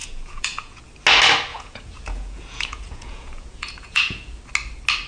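Light metal clicks and taps of a Ruger 10/22 trigger group and receiver being handled while the front cross pin is pushed in by hand, with a louder scraping rustle about a second in.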